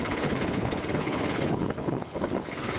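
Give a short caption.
Tuk tuk (auto-rickshaw) small engine running steadily while driving, mixed with wind and road noise in the open cab.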